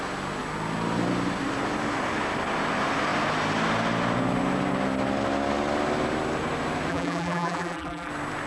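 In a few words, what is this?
car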